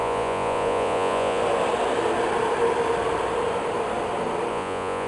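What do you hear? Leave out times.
Taiwan Railway electric commuter train rolling along the platform, with the noise of its wheels and running gear.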